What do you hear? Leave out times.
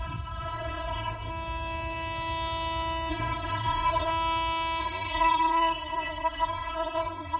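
Train horn held in one long, steady blast over a low rumble.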